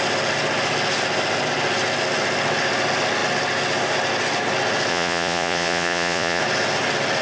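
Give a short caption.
MP15DC diesel locomotive's engine running steadily, heard from inside the cab as an even, unchanging drone.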